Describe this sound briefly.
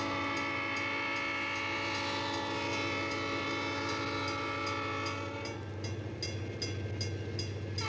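Diesel locomotive's air horn sounding several long blasts, with short gaps between, over the engine's steady low rumble and a regular clicking of the wheels on the rails.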